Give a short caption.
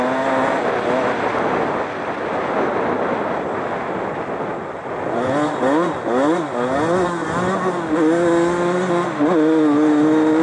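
Two-stroke Honda CR125 dirt bike engine, heard from the rider's helmet camera, revving up and down as it runs through the gears.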